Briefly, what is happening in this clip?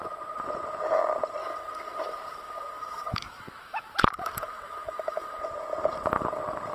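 Muffled gurgling and sloshing of river water heard with the microphone under the surface. A few sharp knocks come through.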